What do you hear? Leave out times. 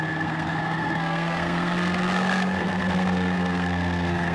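Onboard sound of a race car's Suzuki Hayabusa 1300 inline-four motorcycle engine under way.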